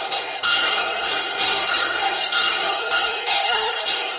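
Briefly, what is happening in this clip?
Several Greek Orthodox church bells hanging fixed in a belfry, rung by ropes pulled on their clappers. They ring a continuous rapid peal.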